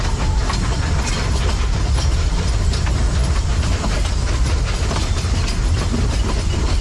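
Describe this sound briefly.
Narrow-gauge steam train running along the track, heard from a carriage's open end platform: a steady rumble with the wheels clicking over the rail joints.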